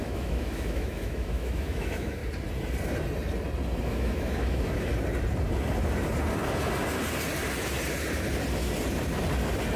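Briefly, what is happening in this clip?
Freight cars of a passing manifest train (tank cars, gondolas, a flatcar) rolling by at close range: a steady, loud rumble of steel wheels on rail with the clickety-clack of wheels over rail joints.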